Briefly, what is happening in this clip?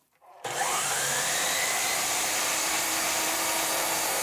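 DeWalt sliding compound miter saw.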